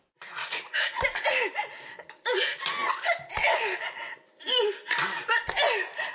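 A person laughing in a run of bursts, with three short sharp clicks among them.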